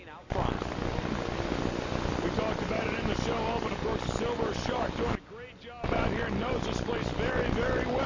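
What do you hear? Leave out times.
Dirt late model race cars' V8 engines running hard in a pack at speed, a dense, crackling engine noise heard in short clips broken by several brief drops.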